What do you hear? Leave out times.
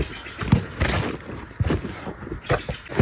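Basketball being dribbled on a packed dirt path, thudding in uneven bounces, with scuffing footsteps on the dirt.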